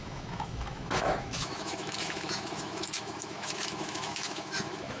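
Clear plastic wrapping crinkling and crackling in irregular snaps as hands handle a wrapped box, after a single thump about half a second in.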